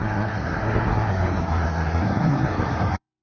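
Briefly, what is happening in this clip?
Steady outdoor rumble of wind on the microphone and vehicles.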